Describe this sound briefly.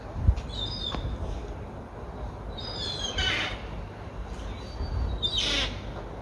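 Gulls calling.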